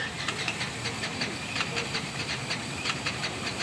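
Jacobs seven-cylinder radial aircraft engine being cranked over on its test stand: a steady hiss with quick, regular pulses at about five a second, the engine turning but not yet running.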